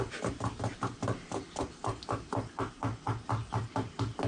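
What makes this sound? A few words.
soap mold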